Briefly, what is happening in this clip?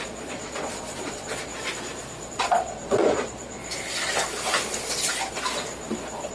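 Dishes and utensils clinking and knocking as they are washed at a kitchen sink.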